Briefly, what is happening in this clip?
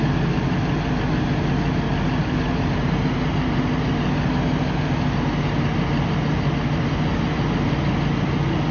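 Heavy engines of a Liebherr mining excavator and a large mining haul truck running steadily as the excavator works, a constant low drone with no clear bucket impacts.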